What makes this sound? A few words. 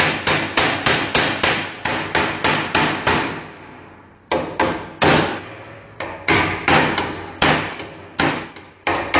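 hammer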